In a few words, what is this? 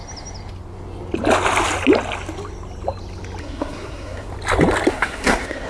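fish splash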